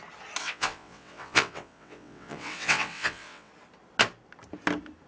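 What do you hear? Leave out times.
Handling noise from a PC case panel with fans mounted on it being moved and worked on by hand: a series of irregular sharp knocks and clicks.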